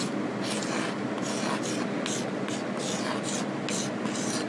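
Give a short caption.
Chalk writing on a chalkboard wall: a run of short scraping strokes, with light clicks where the chalk touches down.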